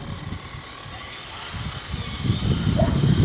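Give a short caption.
Radio-controlled Bruder CAT mini wheel loader driving over loose gravel, its wheels crunching in uneven swells, with short bird chirps now and then.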